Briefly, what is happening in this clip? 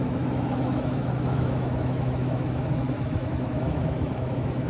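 Jet ski engine running at speed with a steady hum over the rush of its wake and spray.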